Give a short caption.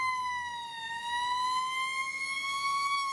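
Fire apparatus sirens on an emergency run.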